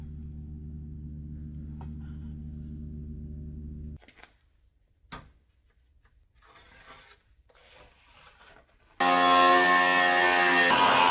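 A steady hum, then a short quiet stretch of metal panels being handled, with a click and some rubbing. About nine seconds in, a Makita angle grinder starts loud, its cutting disc slicing through sheet steel.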